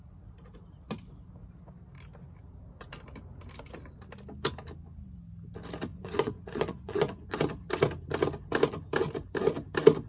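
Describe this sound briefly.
Ratchet wrench clicking as the bolts of a truck camper's rear jack bracket are tightened.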